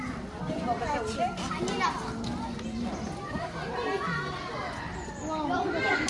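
Background voices: children and adults talking and calling out faintly, with no single clear sound standing out.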